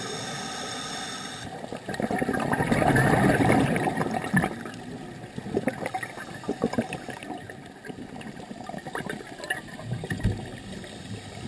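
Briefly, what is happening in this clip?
Scuba diver breathing through a regulator underwater.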